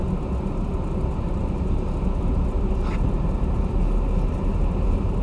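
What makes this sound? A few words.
censor bleep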